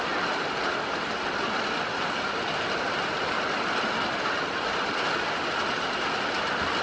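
Steady rain falling, an even hiss at a constant level.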